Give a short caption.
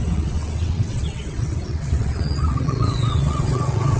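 Outdoor ambience.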